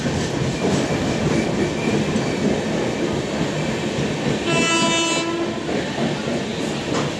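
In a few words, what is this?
train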